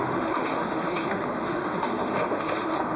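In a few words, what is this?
off-road vehicle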